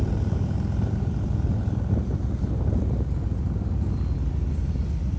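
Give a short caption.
Harley-Davidson Road King's V-twin engine running steadily while riding at road speed, with other motorcycles in the group close by.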